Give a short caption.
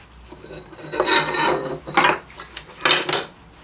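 Machined metal plates scraping and clanking against one another as they are picked up and moved about.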